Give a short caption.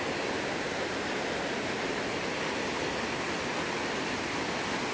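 Water overflowing a dam's spillway and tumbling down a rough, stepped bed as a waterfall: a steady, even rush. The water only runs here when the reservoir is full and the excess spills over.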